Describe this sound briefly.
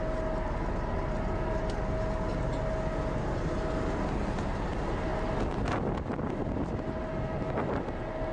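Car ferry's engines running steadily, a deep rumble with a steady hum over it, as heard on the open vehicle deck while the ferry gets under way.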